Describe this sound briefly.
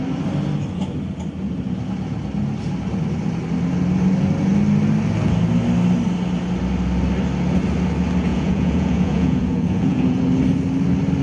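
Bohdan A201.10 city bus engine heard from inside the passenger cabin as the bus pulls away.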